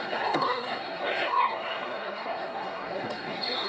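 Wrestling shoes squeaking on the mat during a scramble, as short high squeals, with shouting from coaches and spectators echoing in a large hall. One sharp slap comes about half a second in.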